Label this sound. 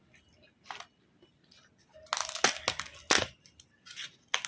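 papad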